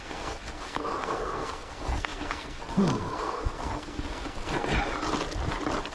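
A mountain biker panting hard on a steep climb, with loud breaths about every two seconds and a falling, groaning exhale about three seconds in. Low thumps run underneath.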